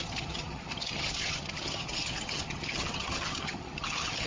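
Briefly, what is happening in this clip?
Plastic packaging bags and a cardboard box being handled while a juicer mixer grinder is unpacked.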